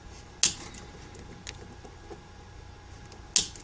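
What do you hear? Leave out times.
Flush-cut snips clipping the ends off a plastic Molex-style wafer connector housing.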